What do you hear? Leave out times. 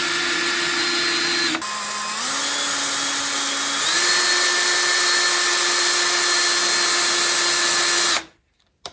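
Cordless drill-driver drilling pilot holes in wooden bars.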